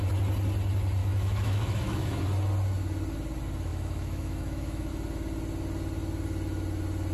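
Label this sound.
truck engine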